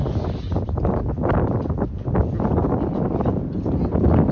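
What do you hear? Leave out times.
Wind buffeting a phone's microphone: a loud, gusty low rumble that surges and dips throughout.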